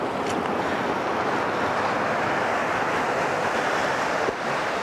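Ocean surf washing against a rocky shore, a steady rushing noise.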